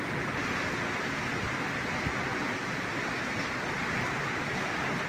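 Heavy cyclone rain and wind: a steady, unbroken rush of noise.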